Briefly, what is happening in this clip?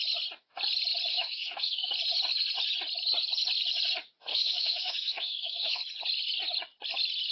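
Black storks calling on the nest.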